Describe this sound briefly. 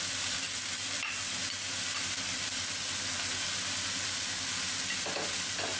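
Corn, onion and ground meat frying in a pan with a steady sizzle, with a few sharp knocks here and there.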